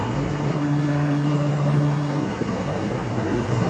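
Steady hum of a Madrid Metro train standing at the platform, with a low droning tone that weakens about two and a half seconds in and returns near the end, over the noise of the station.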